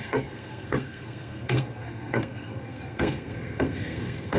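Heavy chopper cutting goat meat on a wooden log chopping block: eight sharp chops, roughly one every two-thirds of a second, the blade going through the meat into the wood.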